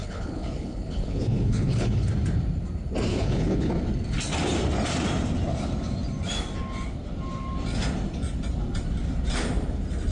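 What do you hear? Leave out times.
Freight cars of a mixed manifest train rolling past close by: a steady rumble with the clatter of steel wheels over the rails, swelling louder now and then as cars pass.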